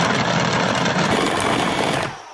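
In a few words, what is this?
food processor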